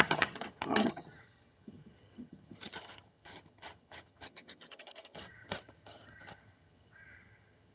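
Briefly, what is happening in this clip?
Workshop handling sounds: a steady hum stops.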